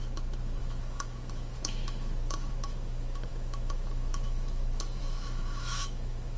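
Fingernails tapping on a water bottle in scattered light clicks, with a short scratchy rub about five and a half seconds in, over a steady low hum.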